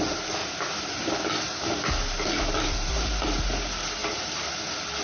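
Onions, garlic and dried red chillies frying in oil in a clay pot, sizzling steadily, while a steel ladle stirs them with irregular scrapes and knocks against the pot.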